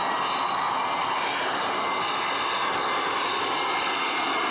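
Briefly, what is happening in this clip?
Turbofan engines of an Airbus A320-family jet airliner at approach power, gear down, passing low overhead on landing approach: a loud steady rush with a high whine that slowly drops in pitch, and sweeping tones that fall as the jet goes over.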